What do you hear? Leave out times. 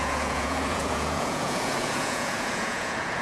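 Road traffic: cars and a city bus going by.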